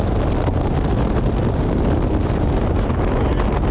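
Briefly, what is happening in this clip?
Wind rushing over the microphone together with road and tyre noise from vehicles at freeway speed, a steady loud rush.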